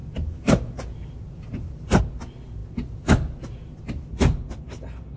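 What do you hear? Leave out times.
Pneumatic carpet staple gun firing staples through carpet into a wooden stair.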